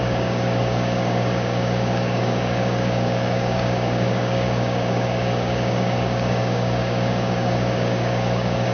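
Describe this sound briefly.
Steady hum of a hot air rework station's blower running while the replacement backlight filters are reflowed, with a few fixed tones and no change in pitch or level.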